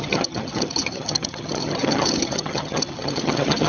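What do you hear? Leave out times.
Mountain bike riding over a rough dirt road, heard from a camera on the handlebars: a continuous rumble of tyres on dirt that swells and fades, with frequent short knocks and rattles from the bike over bumps.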